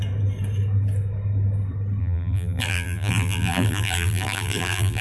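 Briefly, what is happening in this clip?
A metal spoon in a metal pot: a few light clinks.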